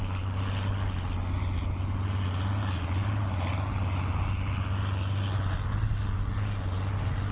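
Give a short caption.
John Deere 4440's turbocharged six-cylinder diesel running hard under load while pulling a plough. The engine note is loud and steady, and its pitch steps down and back up a few times.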